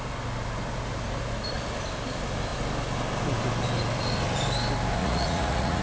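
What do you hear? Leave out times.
A 7½-inch-gauge ride-on miniature train rolling past on its track: a loud, steady rumble of the locomotive and the wheels on the rails.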